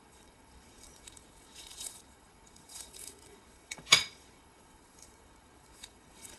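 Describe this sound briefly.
Fried chicken being pulled apart by hand and eaten: soft crackles and mouth sounds.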